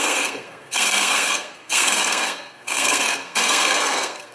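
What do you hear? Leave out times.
Turning tool cutting a fibrous Banksia pod spinning on a wood lathe.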